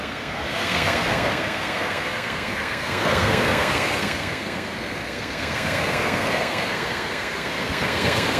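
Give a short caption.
Small sea waves breaking and washing up on a sandy shore.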